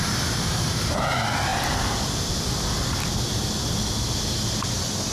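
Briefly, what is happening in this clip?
Steady outdoor background hiss.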